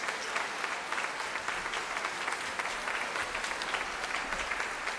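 Audience and performers applauding: steady, dense hand clapping in a large hall.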